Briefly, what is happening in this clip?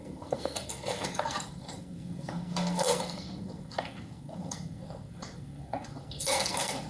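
Metal clinks and clatter as the brush cutter's drive-shaft hose with its metal end fitting is handled against the engine's aluminium clutch housing.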